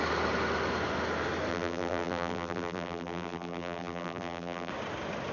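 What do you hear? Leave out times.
Heavy truck diesel engines running as articulated lorries pull past at low speed, a steady engine hum under road and rolling noise.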